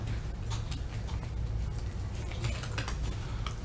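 Computer keyboard being typed on: a run of light, quick key clicks over a faint steady low hum.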